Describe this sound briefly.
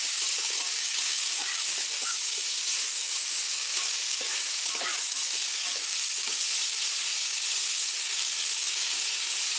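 Diced potatoes and carrots sizzling steadily in hot oil in an aluminium pot.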